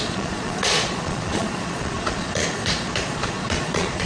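Hands pressing and patting stuffed potato naan dough flat on a board: a string of irregular sharp pats and slaps, the loudest about half a second in.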